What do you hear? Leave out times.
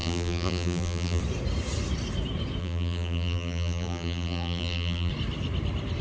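Outdoor lakeside park ambience: a steady low rumble with faint, drawn-out bird calls over it at times.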